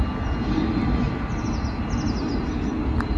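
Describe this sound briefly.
Outdoor birdsong: small birds chirping in short runs of quick notes, several times over, above a steady low rumble.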